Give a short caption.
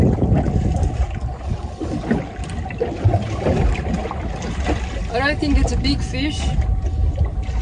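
Wind buffeting the microphone on a small boat at sea, in uneven gusts, with water against the hull and a thin steady whine throughout.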